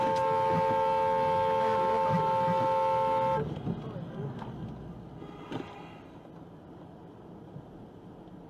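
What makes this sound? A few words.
car horn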